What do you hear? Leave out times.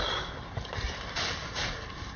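Plastic bag rustling and crinkling as scraps of fiberglass mat are pulled out and handled, in two noisy spells with a few sharp clicks between them.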